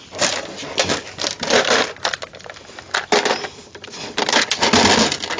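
Irregular clicking and rattling of loose metal screws handled in a small plastic case, with knocks and scrapes of handling, busiest about five seconds in.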